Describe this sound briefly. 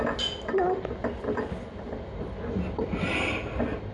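Light clicks and clinks of small hard objects being handled and set down.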